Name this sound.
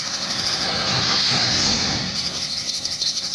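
shaken bottle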